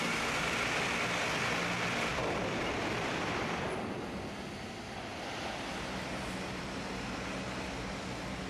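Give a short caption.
Diesel engine of a tugmaster terminal tractor running as it hauls trailers during ro-ro unloading.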